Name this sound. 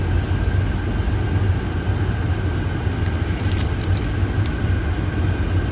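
machinery hum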